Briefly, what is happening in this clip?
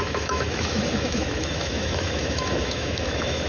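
A metal spoon scraping and clinking against a steel wok and a bowl while beaten egg fries with a steady low sizzle over a portable gas stove.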